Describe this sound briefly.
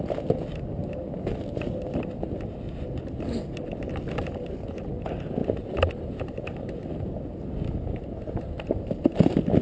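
Fat bike being ridden through snow: a steady low rumble from the wide tyres and bike.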